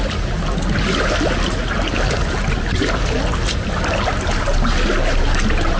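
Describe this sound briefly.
Kayak paddle strokes: blades dipping and water trickling and dripping off them, with irregular small splashes.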